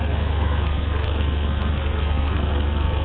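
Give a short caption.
Cessna 182's piston engine and propeller heard from inside the cabin, running steadily at low power while taxiing.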